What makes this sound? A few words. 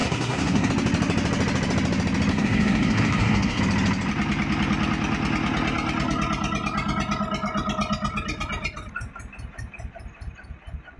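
diesel engine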